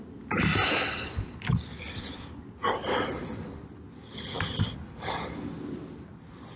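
A person breathing hard after cardio sprints: a few separate breathy exhales and sniffs, the loudest about half a second in.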